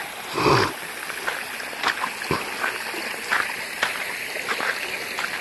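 A single short, low grunt-like monkey call about half a second in, over scattered light clicks.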